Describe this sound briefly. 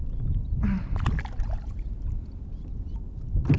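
Water splashing and sloshing against a fishing kayak as a queenfish is held in the water and released, over a steady low rumble of water on the microphone.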